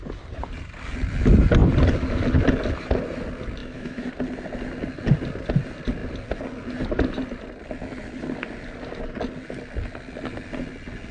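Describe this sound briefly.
Bicycle being ridden over a rough surface: constant rattling and clicking from the bike and its drivetrain over tyre noise, with a steady low hum.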